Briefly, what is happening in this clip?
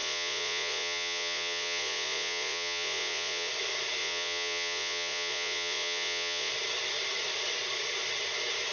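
Countertop blender running steadily and loudly, blending a green smoothie.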